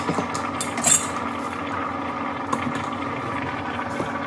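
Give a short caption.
A metal spoon and utensils clinking against glass measuring cups and a glass mixing bowl.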